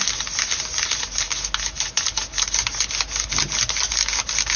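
Mini craft iron rubbed in circles over the plastic carrier film of an iron-on transfer, making a dense, irregular run of small scratchy ticks and crinkles.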